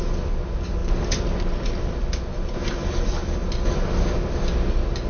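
Scattered light clicks and taps as a folding rule is opened out and handled, over a steady low hum.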